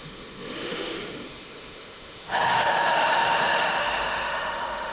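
A woman's deep meditation breath: a faint inhale through the nose, then about two and a half seconds in a long exhale out through the mouth that slowly fades away.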